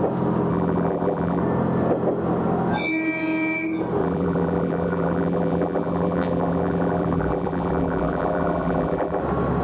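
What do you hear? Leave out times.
KiHa 100 diesel railcar's engine running under the cab.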